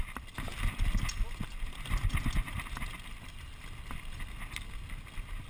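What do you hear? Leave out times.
Mountain bike descending a rough dirt trail at speed: a continuous irregular clatter and rattle of knocks as the bike jolts over bumps, over the rumble of tyres on dirt.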